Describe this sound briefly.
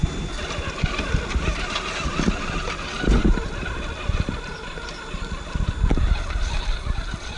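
Axial SCX10 RC rock crawler's electric motor and gearbox whining as it drives over grass and mud, with irregular low thumps throughout.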